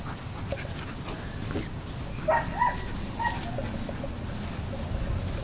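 A puppy whimpering a few times, short and high-pitched, about halfway through, while she wrestles with another dog.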